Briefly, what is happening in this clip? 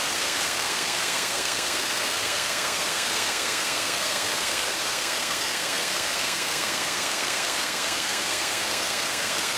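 Waterfall cascades pouring down a rocky ravine, a steady, unbroken rush of white water from a stream swollen by heavy rain.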